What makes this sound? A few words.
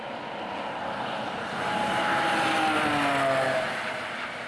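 race car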